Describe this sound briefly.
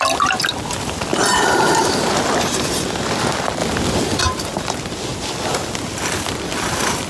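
A few faint clinks and knocks of a metal camping pot being handled and set on a small camping stove, scattered through a quiet stretch.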